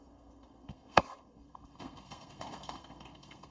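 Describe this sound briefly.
Plastic bag of shredded mozzarella rustling as cheese is shaken out of it, in short bouts.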